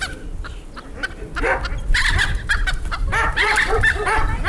Psarskie village near Srem, railroad tracks - kids chasing hens
as soon as we showed up with the recorders, two kids ran out of the house, chasing their hens for fear we would steal or hurt the animals. the zoom recorders look quite scary, a bit like electroshock guns. both kids and the dog got really nervous.
Śrem, Poland, 8 April 2012, ~15:00